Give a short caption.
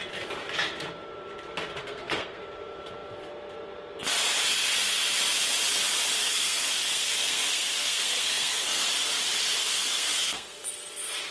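Hitbox HBC45 air plasma cutter cutting thin sheet metal.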